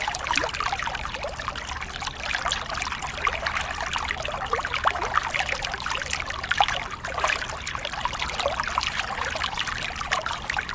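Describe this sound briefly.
Small mountain stream trickling and splashing over a short rocky cascade into a pool: a steady, bright sound made of many fine splashes, with little low rumble.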